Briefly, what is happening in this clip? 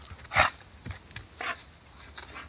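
A pit bull eating leaves from a garden bed of hostas.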